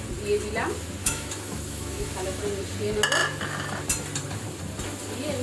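Vegetables and fish pieces sizzling in a metal kadai while a spatula stirs and scrapes through them, with a few sharp clicks of the spatula against the pan.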